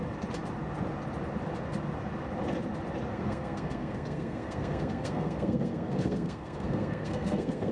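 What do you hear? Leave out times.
Running noise inside the cabin of a JR Hokkaido 789 series electric limited express at speed: a steady rumble of wheels on rail with occasional sharp clicks and a faint steady high tone.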